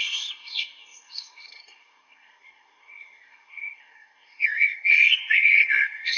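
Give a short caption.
Male common (Eurasian) blackbird singing.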